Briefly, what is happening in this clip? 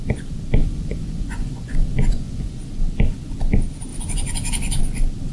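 A stylus tapping and scratching on the glass screen of a 12.9-inch iPad Pro during drawing: irregular light taps.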